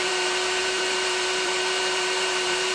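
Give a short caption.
High-speed CNC router spindle at 22,000 RPM with a 0.5-inch carbide end mill milling aluminium: a steady high whine over a constant hiss of mist-coolant spray.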